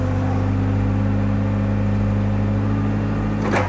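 Nissan 2-ton forklift's engine running at raised speed while its hydraulic lift raises the mast and forks, a steady engine hum. A single sharp knock near the end, as the lift stops.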